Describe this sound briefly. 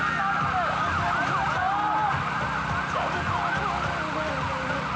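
An emergency vehicle's siren wailing.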